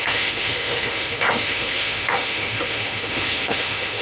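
Cubed boiled potatoes sizzling steadily in hot oil with cumin and carom seeds, stirred with a spatula that knocks against the frying pan about once a second.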